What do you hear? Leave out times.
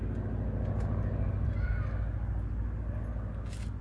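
Road traffic: a steady low engine rumble.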